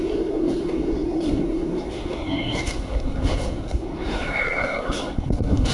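Kittens meowing: a short, high, falling meow about two seconds in, then a longer falling meow a couple of seconds later, followed by two sharp knocks.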